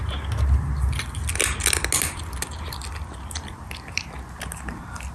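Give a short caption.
A cat crunching dry kibble from a stainless steel bowl: irregular sharp crunches.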